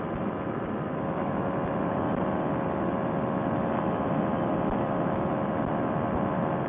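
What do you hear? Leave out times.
Paramotor trike's engine and propeller running steadily in flight, a constant drone with a faint hum, heard muffled through a Bluetooth headset link.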